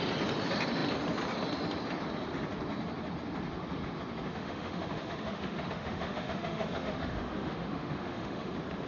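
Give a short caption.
Ridable miniature live-steam locomotive pulling riders, its exhaust chuffing quickly and its wheels clicking on the track.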